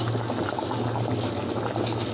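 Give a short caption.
Okra and lamb stew in thick tomato sauce bubbling in the pot, a dense crackle of small popping bubbles, with a low steady hum underneath.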